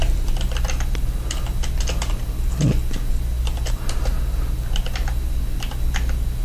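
Typing on a computer keyboard: irregular key clicks in short runs, with a brief low thump about two and a half seconds in, over a steady low hum.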